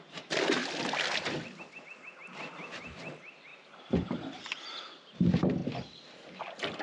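Handling noise on an aluminium fishing boat. About half a second in there is a brief splash-like rush as a small undersized barramundi is let go over the side. A fast run of light clicks follows, then several knocks and thumps on the metal hull as rods and gear are handled.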